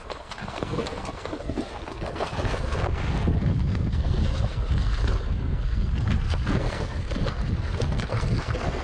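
Wind rushing over the microphone, with water splashing and irregular short knocks.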